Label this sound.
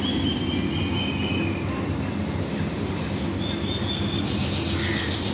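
birds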